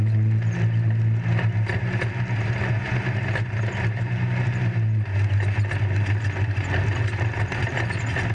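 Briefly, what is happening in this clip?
Off-road race vehicle's engine running at a steady pitch, heard from inside the caged cab, with the rattle and rumble of the chassis over a rough dirt track.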